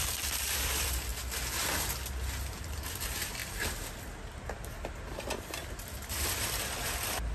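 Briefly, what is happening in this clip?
Plastic wrap and bubble wrap crinkling and rustling as hands unwrap parcels by hand, with irregular crackles throughout.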